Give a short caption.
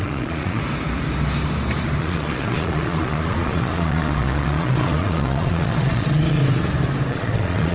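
City road traffic: cars driving along the street in a steady hum of engines and tyres.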